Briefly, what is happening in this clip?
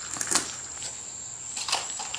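Crinkling of a foil-wrapped cozy as a stainless steel cup is lifted off an alcohol stove and set into it, with a few sharp knocks of metal.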